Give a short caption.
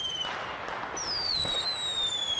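Fireworks.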